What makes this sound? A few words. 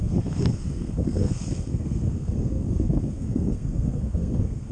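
wind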